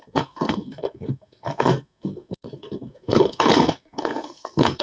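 Sealed boxes of baseball cards being cracked open: packaging torn and handled in an irregular run of crackles, crinkles and light knocks.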